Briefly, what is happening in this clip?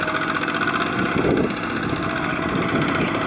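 Single-cylinder diesel engine of a two-wheel walking tractor working hard as it drags a loaded trailer through deep mud.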